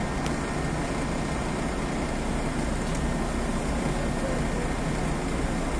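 Steady engine and road noise inside the passenger cabin of a Tezeller TezAuto LF1200 city bus, heavy in the low end and unchanging throughout.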